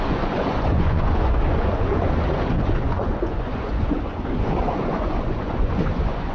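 Sea waves washing over shoreline rocks, mixed with wind buffeting the microphone.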